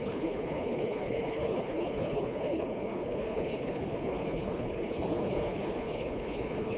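Refurbished Alstom Metropolis C751A metro train heard from inside the carriage while running through the tunnel: a steady, loud rumble of wheels on rail with a constant hum.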